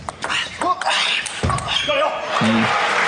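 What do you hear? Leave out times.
Table tennis ball struck back and forth in fast rallies: crisp ticks of the ball off the rackets and the table, in three bursts of play separated by short quiet pauses.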